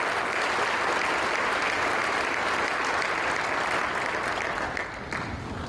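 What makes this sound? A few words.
applause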